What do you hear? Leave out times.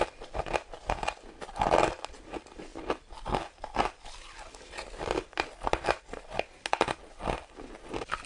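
Chunks of purple crushed ice being bitten and chewed, a quick, continuous run of crisp crunches.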